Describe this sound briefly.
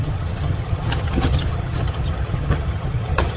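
Steady low background rumble with a few scattered light clicks and taps.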